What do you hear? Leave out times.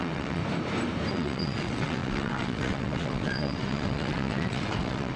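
Intermodal freight train rolling past steadily. Its wheels click rhythmically over rail joints.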